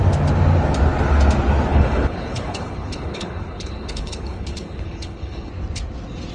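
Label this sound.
vehicle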